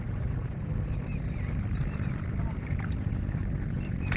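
Steady low wind rumble on the microphone, with a faint high ticking about three times a second and a short burst of noise near the end.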